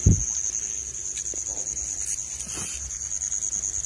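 Steady high-pitched trilling of night insects, with one low thump shortly after the start and a few faint ticks later.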